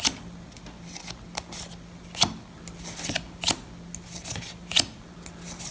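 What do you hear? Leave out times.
Magic.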